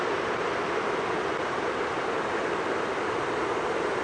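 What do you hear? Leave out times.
Steady rush of river water flowing over a stony riverbed, its tone shifting abruptly a few times between takes.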